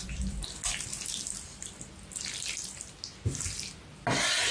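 Two wooden spatulas tossing spaghetti and meatballs through tomato sauce in a frying pan: soft, wet squelching and light scraping with a few small clicks, faint at first and louder near the end.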